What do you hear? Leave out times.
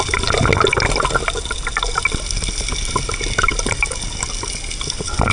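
Underwater water noise heard through a diving camera: scattered crackling clicks over a steady hiss.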